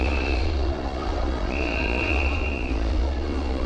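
Long, steady high-pitched whistle blasts at a street carnival. One blast ends about half a second in and another lasts over a second from about one and a half seconds in. A continuous deep sound-system bass runs underneath.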